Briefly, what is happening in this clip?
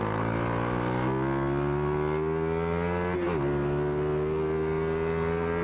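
Suzuki Raider Fi's single-cylinder four-stroke engine accelerating hard through the gears.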